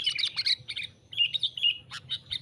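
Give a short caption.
Sooty-headed bulbuls chirping busily and without let-up, a dense run of short overlapping chirps and bubbly phrases with only brief pauses. It is a bulbul call used as a lure to draw wild bulbuls to a perch.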